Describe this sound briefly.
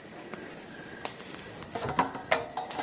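Handling sounds at an aluminium tamale steamer pot as dry corn husks are laid over the tamales.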